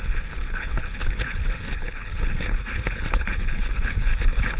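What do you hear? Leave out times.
Handling noise from a GoPro HERO3 in its housing strapped to a walking poodle's back: a steady, heavy rumble as the case jostles and rubs with the dog's movement, broken by several sharp knocks and clicks.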